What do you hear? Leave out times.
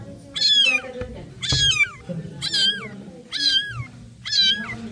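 Very young kitten mewing over and over.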